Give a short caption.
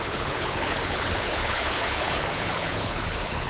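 Steady rushing noise of water and wind, with a low steady hum underneath.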